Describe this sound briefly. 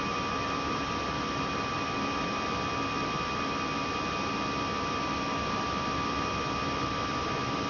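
Steady cockpit noise of an Airbus A319 climbing after takeoff: an even rush of air with a steady thin tone running through it.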